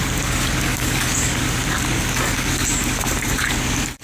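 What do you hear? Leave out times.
Outdoor ambience at a rain-filled pond: a steady wash of rainwater draining and trickling, with scattered small drips and ticks, over a steady low hum.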